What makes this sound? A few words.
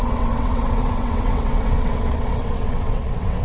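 truck engine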